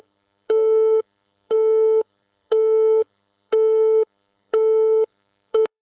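Telephone busy tone: one steady beep pulsing on and off about once a second, six times, with a short seventh beep cut off near the end. It is the tone of a call that cannot get through.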